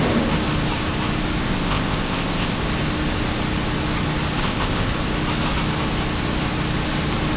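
Pencil scratching on paper as short lines are drawn, in several brief groups of strokes, faint over a steady low hum.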